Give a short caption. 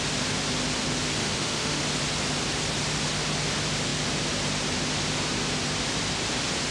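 Steady loud hiss with a low electrical hum underneath and no other sound: the noise floor of an old video transfer of silent film footage.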